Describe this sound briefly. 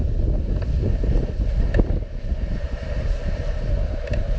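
Dog sled gliding over snow: a loud, steady rush of wind on the sled-mounted camera's microphone, with the runners hissing and scraping over the packed snow trail.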